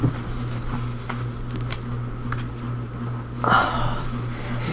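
Trading cards being handled: faint clicks and rustles as packs and cards are worked through, with a short breathy rush about three and a half seconds in, over a steady low electrical hum.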